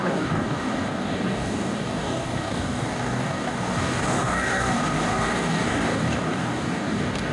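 Road traffic: motor vehicles running and passing close by, loudest about halfway through as a car goes past, with a brief high tone near the loudest moment.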